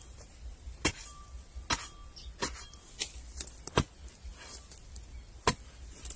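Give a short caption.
Hand hoe chopping into the soil, dozens of sharp strikes at an uneven pace.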